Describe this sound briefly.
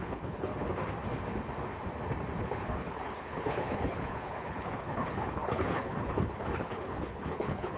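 Passenger train coach running at speed, heard from its open doorway: a steady rumble of wheels on the rails with a few sharper clacks over rail joints.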